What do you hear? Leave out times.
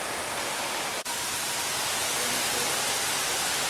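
Indoor waterfall falling steadily, an even rush of water.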